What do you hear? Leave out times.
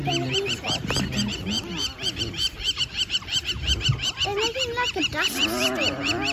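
Yelping, warbling calls from African wild dogs and spotted hyenas fighting over a kill.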